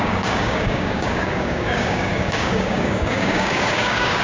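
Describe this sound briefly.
Badminton rackets striking a shuttlecock in a doubles rally.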